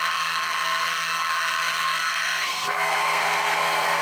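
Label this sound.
fire alarm horn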